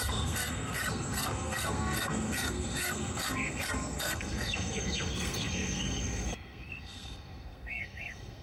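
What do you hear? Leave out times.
Snake gourd (chichinga) skin being scraped along the edge of a boti blade.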